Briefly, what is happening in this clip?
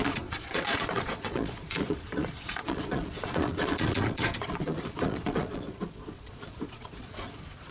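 Irregular clicks, scrapes and light knocks of an RV furnace's blower motor assembly being handled and worked back into its sheet-metal compartment by hand.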